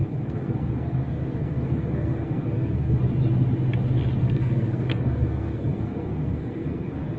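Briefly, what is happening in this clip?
Airliner cabin noise on the ground before take-off.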